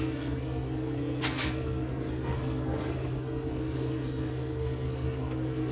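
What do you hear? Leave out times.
A steady mechanical hum holding several fixed tones.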